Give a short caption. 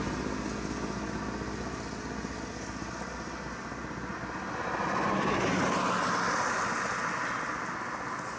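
Road traffic passing one vehicle at a time.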